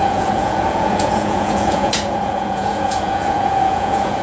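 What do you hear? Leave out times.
Tokyu 3000 series electric train running, heard from inside the passenger car: a steady rumble from the wheels on the rails.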